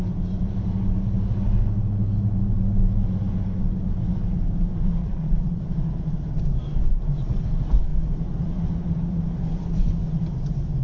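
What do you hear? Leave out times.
Car engine and road noise heard from inside the cabin: a steady low rumble whose pitch drifts up and down as the car moves off and slows in stop-and-go driving.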